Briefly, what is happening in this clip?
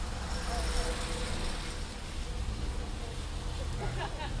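Street ambience.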